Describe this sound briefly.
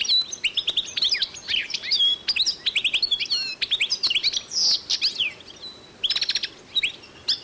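European goldfinch × canary hybrid (goldfinch mule) singing.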